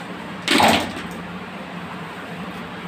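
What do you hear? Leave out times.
Plastic tile-leveling caps knocking as they are dropped and set down on a ceramic floor tile: a few short, sharp knocks.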